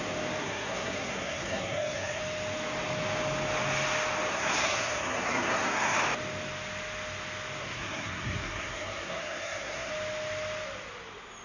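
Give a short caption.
Pet grooming blower dryer running, a steady rush of air through its hose with a constant motor whine, growing louder and softer as the nozzle moves.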